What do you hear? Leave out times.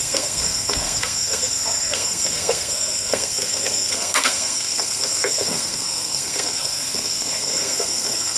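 Steady, high-pitched chirring of insects.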